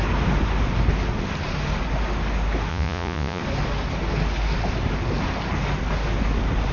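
Wind buffeting the microphone over a steady rush of water along the hull of a sailing catamaran under way.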